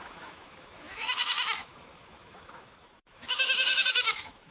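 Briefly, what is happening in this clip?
Goats bleating.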